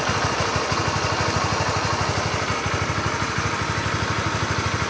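Honda CB150R's single-cylinder four-stroke engine idling steadily, an even, fast run of firing pulses.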